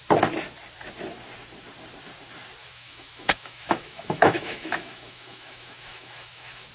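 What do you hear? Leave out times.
Scattered knocks, taps and scrapes of a small box and its lid being handled, some single sharp clicks and some quick clusters of knocks.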